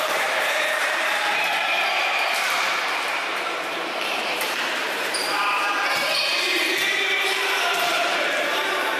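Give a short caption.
Futsal ball being kicked and bouncing on a hard indoor court floor now and then, under continuous shouts and calls from players and spectators that echo around the sports hall.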